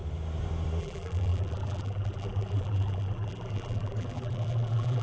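Kawasaki Ninja 1000's inline-four engine running steadily while riding, its pitch rising slightly about a second in.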